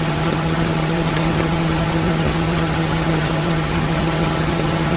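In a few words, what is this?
electrical hum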